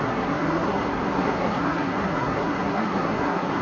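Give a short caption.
Steady cabin noise of a McDonnell Douglas MD-11 airliner in flight: an even, unbroken rush of airflow and engine noise.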